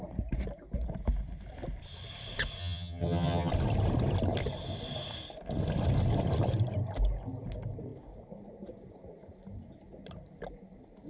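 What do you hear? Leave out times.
A scuba diver breathing through a regulator underwater.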